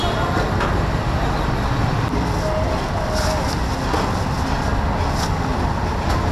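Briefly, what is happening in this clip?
Busy street market ambience: a steady low rumble like passing traffic, with scattered voices of people around and occasional short clicks and clatter.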